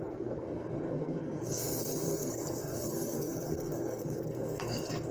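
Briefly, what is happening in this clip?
A metal spoon clinks against the batter bowl a few times.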